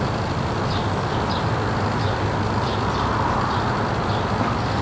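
Steady outdoor background noise, like distant road traffic, with a few faint short high chirps in the first half.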